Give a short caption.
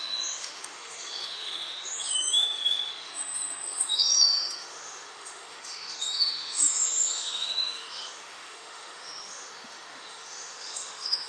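Small songbirds chirping, many short high calls scattered throughout, over the steady rush of a mountain creek.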